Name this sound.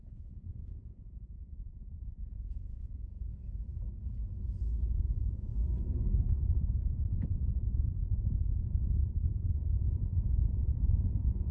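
car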